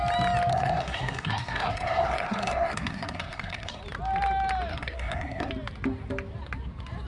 Washington Park, S Dr Martin Luther King Jr Dr, Chicago, IL, USA - Drum Circle